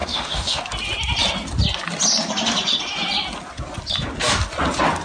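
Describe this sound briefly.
Shirohi goats bleating as the herd moves about.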